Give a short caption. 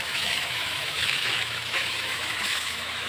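Water gushing steadily from the open drain pipe at the bottom of a stainless steel water tank, splashing onto the ground.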